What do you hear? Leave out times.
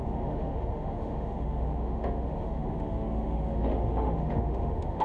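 Steady low rumble of the fishing boat's engines running, with a few faint clicks.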